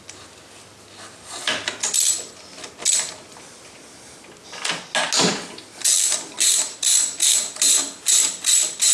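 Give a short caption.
Hand socket ratchet clicking in short bursts as the alternator's base bolts are loosened.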